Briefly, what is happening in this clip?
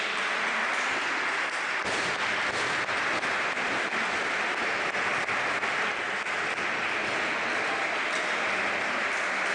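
Crowd applauding steadily, a dense run of clapping.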